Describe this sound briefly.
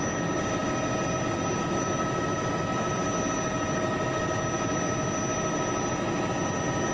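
Helicopter in steady flight, heard from inside the cabin: a loud, even drone of engine and rotor with several constant whining tones above it.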